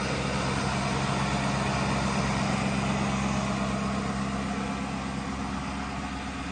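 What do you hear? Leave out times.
2020 Ford F-350 Super Duty's engine idling steadily with the hood open.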